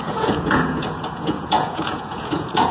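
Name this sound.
hydraulic pump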